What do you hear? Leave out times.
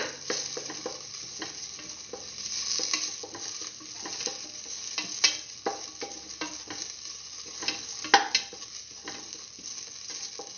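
Sliced onions and whole shallots sizzling in oil in a steel pan as they are stirred, with a steady frying hiss and irregular scrapes and knocks of the stirring utensil against the pan.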